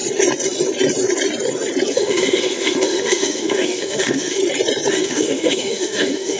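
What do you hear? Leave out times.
Buffalo being milked by hand: streams of milk squirting from the teats into a metal pail and splashing into the frothy milk already in it, a steady run of small liquid strokes.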